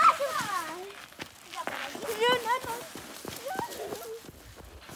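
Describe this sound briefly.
Young children's voices: a few short high-pitched shouts and squeals with swooping pitch, over light footsteps in snow.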